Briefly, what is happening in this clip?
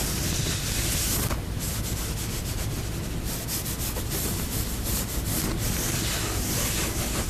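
Scratching strokes close to the microphone, as a simulated back scratch.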